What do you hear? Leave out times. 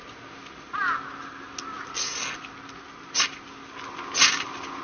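A ferrocerium fire-steel rod being struck with a scraper to throw sparks onto tinder: a few short, hissing scrapes.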